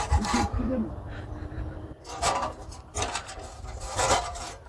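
Uneven rough scraping strokes, about five of them in the second half, after short calling at the start.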